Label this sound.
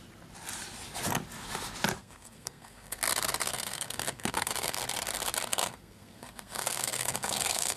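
fingernail scratching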